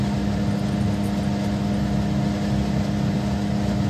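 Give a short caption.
Steady motor hum, a low drone with a rushing noise underneath, like a running fan.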